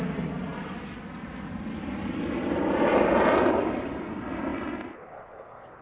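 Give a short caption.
Sukhoi Su-22 Fitter's single AL-21F-3 turbojet on a low display pass. The jet noise swells, with a high whine falling in pitch as the aircraft approaches, is loudest as it goes by.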